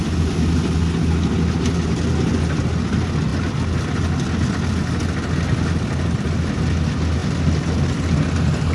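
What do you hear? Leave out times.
Kubota rice combine harvester running steadily while it cuts.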